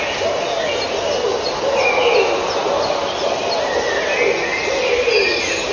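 Nature soundscape of wild animal calls: a low hooting call repeats every half second or so, each one rising then falling, over higher bird chirps and short ticking calls.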